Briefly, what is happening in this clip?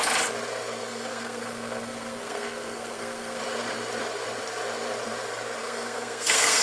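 Small bench belt sander running, its electric motor humming steadily, with long loud stretches of gritty sanding noise as a plywood box is pressed against the belt.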